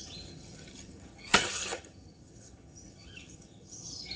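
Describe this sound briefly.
A bird singing phrases of quick, repeated high notes, several times over.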